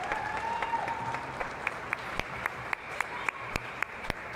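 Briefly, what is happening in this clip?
Audience applause.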